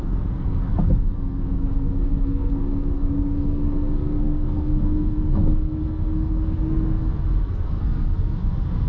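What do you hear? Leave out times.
Mercedes-Benz EQS 580 electric car under way at speed: a steady road and tyre rumble.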